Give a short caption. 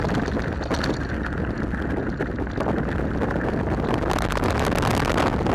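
Wind buffeting the microphone of a bike-mounted action camera, mixed with the rattle and crunch of mountain bikes rolling down a rough dirt-and-gravel trail.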